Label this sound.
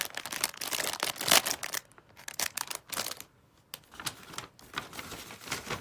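crinkling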